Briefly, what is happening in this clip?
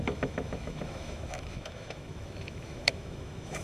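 Fishing tackle being handled in a small boat.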